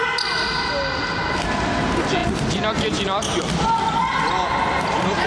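Children playing on a hardwood sports-hall court: shoes squeak on the floor and young voices echo around the large hall.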